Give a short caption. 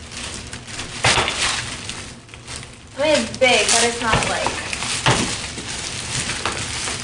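Plastic wrapping on a new suitcase crinkling and rustling as it is handled.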